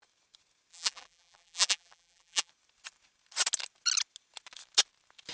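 Light, scattered clicks and knocks of plywood parts being handled and fitted into a plywood console frame, with a short scraping rub about three and a half seconds in.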